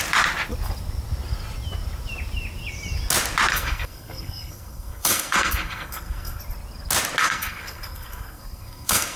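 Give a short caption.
Marlin Model 60 semi-automatic .22 LR rifle firing CCI Mini Mag high-velocity rounds slowly, one shot at a time.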